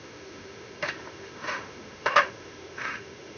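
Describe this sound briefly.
Handheld butane torch blowing its flame onto charcoal briquettes with a steady roar.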